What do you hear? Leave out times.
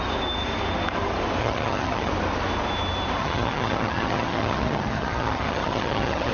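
Steady city street traffic noise.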